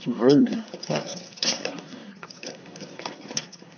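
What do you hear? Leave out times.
Irregular metallic clinks, knocks and scrapes of hand tools prying and cutting at a small fan motor's steel core and copper windings.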